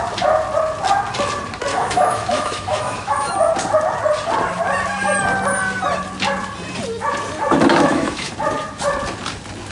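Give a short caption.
A group of Belgian Malinois puppies yapping and barking as they play, short high calls coming in repeated bursts, with a few louder barks.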